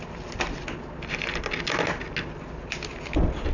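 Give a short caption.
Gold foil inner pack of a box of Lotte Macadamia chocolates being crinkled and torn open.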